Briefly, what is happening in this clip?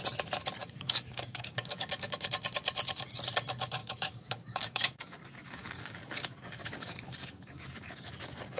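A metal-bladed paint scraper scraping flaking old green paint and grime off a rusted antique lathe casting, in many quick repeated strokes that come in bursts.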